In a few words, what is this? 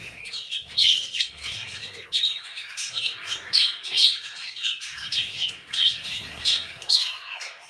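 budgerigar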